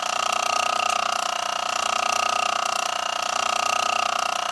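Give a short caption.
Small laminar-flow free-piston Stirling engine generator running, its aluminium piston and magnets oscillating in a coil.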